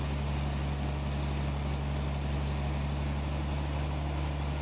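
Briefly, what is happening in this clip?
Large band sawmill running steadily as its blade cuts through a big log, a constant loud low hum from the machine under a steady haze of cutting noise.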